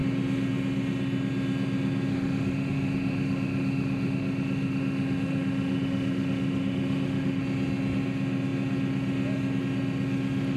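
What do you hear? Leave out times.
Steady drone of a ship's engines, an unchanging hum of several held tones over a low rush of noise.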